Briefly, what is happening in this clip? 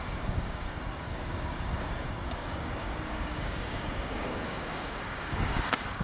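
Gotway MCM4 electric unicycle riding, heard from a camera mounted low on it.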